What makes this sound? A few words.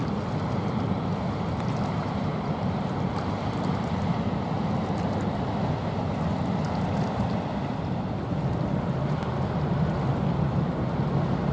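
wind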